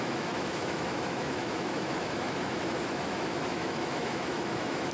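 Boeing 787 Dreamliner cabin noise: a steady, even roar with no breaks.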